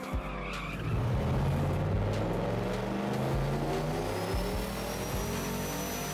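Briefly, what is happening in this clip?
Datsun 240Z engine at high revs with its rear tyres spinning and squealing in a burnout.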